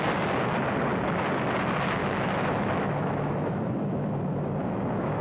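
Powder snow avalanche coming down a mountain face: a loud, steady rumble and rush of noise, its hiss thinning toward the end.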